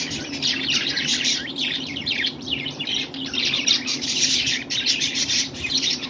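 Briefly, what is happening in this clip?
Many budgerigars chattering and chirping at once in an aviary, a dense, unbroken stream of short high chirps, over a steady low hum.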